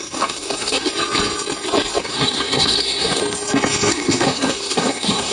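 Irregular scraping, rustling and light knocks of hands working among the parts inside an open Luxaire gas furnace cabinet, over a faint steady hum.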